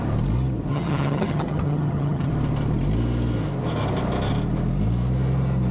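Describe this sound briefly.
Off-road vehicle engine running under load, its pitch rising and falling repeatedly as the throttle is worked, with a few knocks.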